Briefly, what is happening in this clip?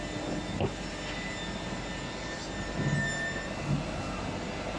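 Reignmac RMD6018E double end tenoner running steadily, its saw motors humming with several held tones as a solid wood cabinet door is fed through and trimmed at both ends.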